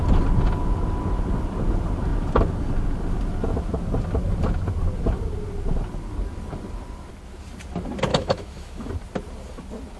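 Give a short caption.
City driving heard from inside a car.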